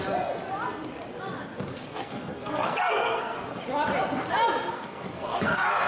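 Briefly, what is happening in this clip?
Basketball game sounds in a gym: a ball bouncing on the hardwood court amid indistinct shouting voices, echoing in the large hall.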